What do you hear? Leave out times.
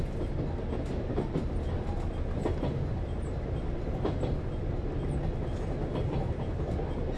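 KiHa 187 series diesel railcar's engine idling with a steady low hum, heard from inside the train while it stands waiting at a signal.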